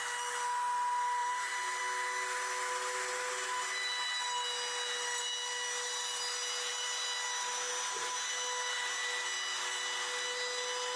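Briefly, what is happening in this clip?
Compact trim router with a 1/8-inch roundover bit, running steadily while it rounds over the edges of wooden boards and frames. A high, constant motor whine sits over the hiss of the cutting.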